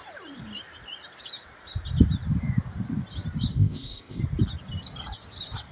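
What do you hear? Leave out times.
Small birds chirping faintly in the background.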